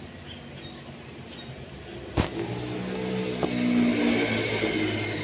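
A motor vehicle passing close by: its engine swells up a little after halfway, then fades, with two sharp knocks just before and during the rise. Faint chirps of Eurasian tree sparrows in the first half.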